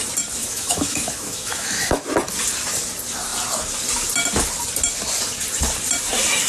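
Spoons clinking and scraping against bowls and plates during a meal: scattered light clicks and scrapes over a steady hiss, with two sharper knocks about two seconds in.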